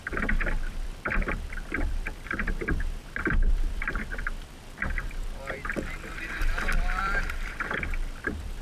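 Irregular clicks and knocks of fishing tackle being handled on a kayak while a fish is fought on a bent rod, over a steady low rumble.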